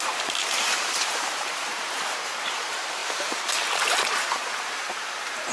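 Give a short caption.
Steady hiss of a flowing stream.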